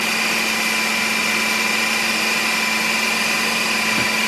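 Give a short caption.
Ninja Creami ice cream maker's motor driving its blade through a frozen pineapple pint, a loud steady whine.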